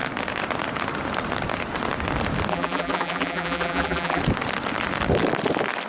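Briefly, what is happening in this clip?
Steady rain, a dense patter of drops hitting surfaces.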